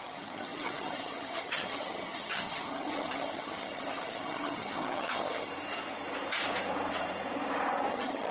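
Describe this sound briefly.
Container flatcars of a long freight train rolling past. Their steel wheels clatter over the rail joints, with sharp clicks now and then and a few brief, high wheel squeals.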